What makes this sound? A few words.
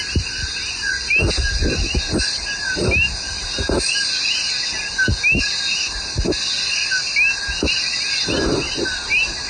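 frog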